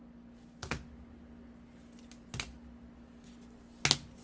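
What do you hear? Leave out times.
Hard plastic trading-card cases clicking against each other as a stack of encased cards is flipped through by hand.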